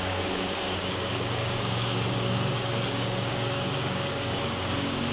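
Creek water rushing and splashing over and around boulders in a steady rush.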